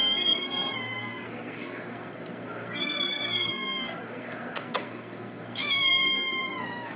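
Kitten meowing: three long, high-pitched cries a few seconds apart, each falling slightly in pitch. A few sharp clicks sound about midway.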